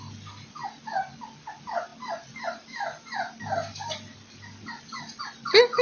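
A puppy whimpering and whining in a quick run of short, falling cries, about three a second, louder in the middle; near the end it breaks into a run of louder, steadier yips at about four a second.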